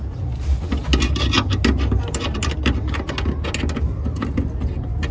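Irregular light metallic clicks and clinks of a hand wrench working on the bolts of the propeller shaft's center bearing flange, over a steady low hum.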